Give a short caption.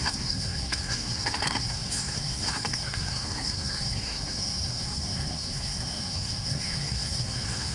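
A steady, high-pitched drone of insects chirring in the trees.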